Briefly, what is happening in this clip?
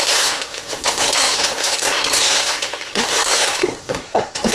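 Brown packing paper crumpling and rustling as a large package is unpacked.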